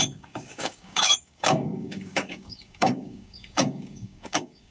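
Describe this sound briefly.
Steel planetary ring gear and hub of a Cat 434E backhoe loader's wheel end clanking against the splined axle shaft as they are slid on and worked by hand.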